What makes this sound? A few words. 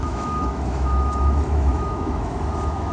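backup alarm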